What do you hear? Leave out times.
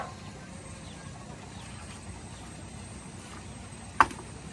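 Pieces of split firewood knocking together as they are pulled from a woodpile and gathered into an armload.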